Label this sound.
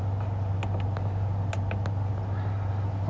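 hum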